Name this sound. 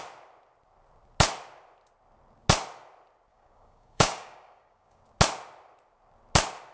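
pistol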